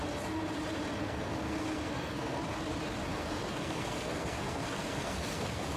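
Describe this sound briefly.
Freight train tank cars rolling past at speed: a loud, steady rumble of steel wheels on the rails, with a clickety-clack from the wheels over the track.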